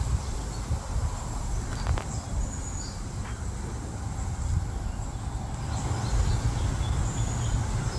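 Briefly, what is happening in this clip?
Countryside ambience.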